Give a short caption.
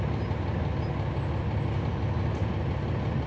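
Cummins ISL9 diesel engine of a NABI 416.15 transit bus running steadily, heard on board.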